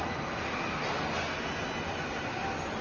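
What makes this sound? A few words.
factory machinery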